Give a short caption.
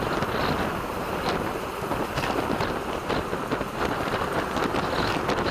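Steady wind rush over the microphone of a camera riding on a road bike at race speed, with scattered small clicks and rattles.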